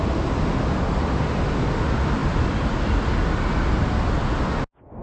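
Steady rushing din of an indoor water park hall: running and splashing water echoing under the roof. It cuts off suddenly near the end.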